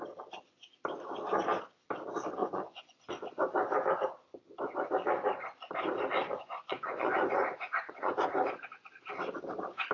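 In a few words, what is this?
pencil on paper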